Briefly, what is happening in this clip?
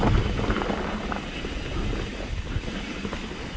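Mountain bike riding fast down a rocky dirt trail: tyres rumbling over dirt and stones while the bike's chain and parts rattle and clatter, with a couple of brief brake squeals.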